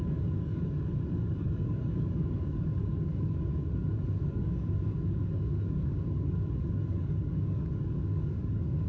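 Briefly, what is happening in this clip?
Boeing 777-200's jet engines spooling up to takeoff thrust, heard from inside the cabin.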